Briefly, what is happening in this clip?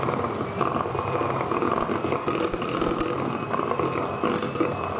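Kenwood kMix electric hand mixer running steadily, its twin beaters whisking an egg into creamed butter and sugar in a glass bowl, with occasional knocks of the beaters against the glass.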